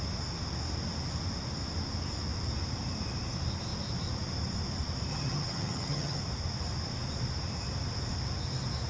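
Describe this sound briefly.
Steady, unbroken chorus of crickets trilling, with a low steady rumble underneath.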